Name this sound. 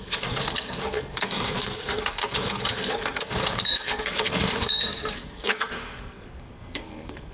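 small engine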